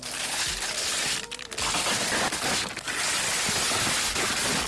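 Plastic bubble mailer being torn open by hand: loud crackling tearing and crinkling, which eases briefly about one and a half seconds in and then runs on for about three seconds more.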